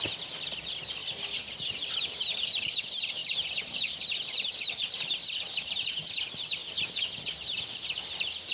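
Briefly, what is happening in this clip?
A large brood of native Khmer rice-field chicks peeping continuously, a dense chorus of many high, short, falling peeps overlapping without a break.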